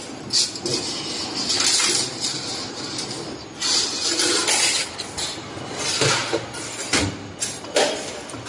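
Automatic flat-wire bending and butt welding machine working, with repeated short bursts of hiss and metallic clinks.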